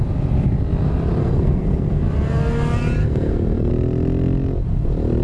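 KTM supermoto engine under hard acceleration, heard from the rider's helmet. Its pitch rises for about two seconds, then holds and eases. It breaks off briefly near four and a half seconds in, as at a gear change, and then picks up again over a steady rush of wind and road noise.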